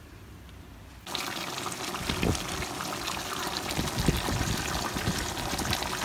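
A pot of soup cooking on the stove: from about a second in, a steady wet bubbling and crackling, with a few louder low plops.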